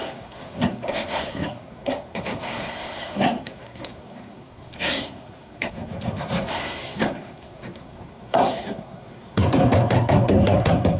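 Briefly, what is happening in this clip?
Kitchen food-preparation sounds: utensils, bowls and food being handled, with scattered knocks.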